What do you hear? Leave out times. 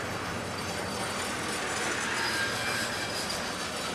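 Motorized garage door opener raising a sectional garage door.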